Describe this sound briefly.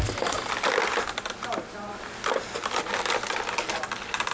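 Scattered clicks and knocks of handling.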